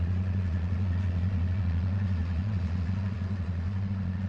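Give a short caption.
CSX diesel-electric locomotives running with a steady low engine drone as they move a string of covered hoppers slowly through the yard.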